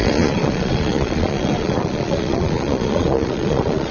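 Boeing 777 taxiing slowly, its twin jet engines running at low taxi power as a steady, even noise with no pitch changes.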